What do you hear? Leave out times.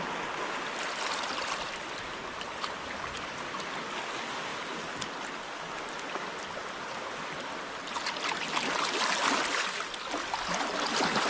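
Sea water lapping and splashing around a paddled sea kayak.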